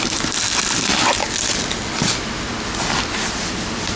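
Plastic-sleeved trading cards rustling and clicking as a hand flips through a box packed with them.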